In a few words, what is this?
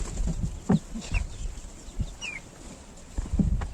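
rolling pin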